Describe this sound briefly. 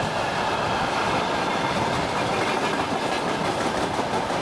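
Freight train of railway tank cars rolling past close by: a steady rumble with the clickety-clack of the wheels over the rail joints.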